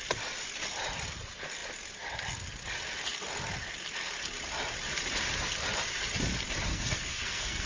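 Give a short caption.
Mountain bike descending a rough dirt trail: tyres rolling over the ground and the bike rattling and knocking over bumps, with wind buffeting the camera microphone.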